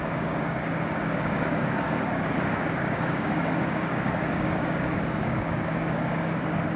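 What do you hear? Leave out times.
A steady low mechanical hum under an even rushing background noise, unchanging throughout.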